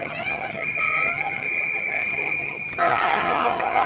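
A referee's whistle blown in one long steady blast of about a second and a half, over the chatter of people on the sideline. Near the end the chatter suddenly gets louder.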